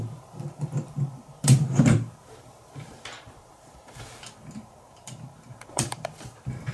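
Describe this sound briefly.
K'nex plastic rods and connectors clicking as they are snapped together and handled, with the model knocking on a wooden table. Scattered sharp clicks.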